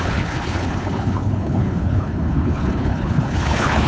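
Shallow sea water sloshing and splashing around the legs of a person wading, getting louder about three and a half seconds in.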